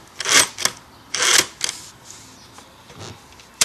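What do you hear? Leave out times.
The side knobs and levers of a Graflex Speed Graphic press camera being worked by hand give a dozen or more sharp clicks at irregular intervals.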